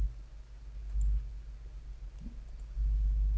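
A few faint computer-mouse clicks over a steady low electrical hum.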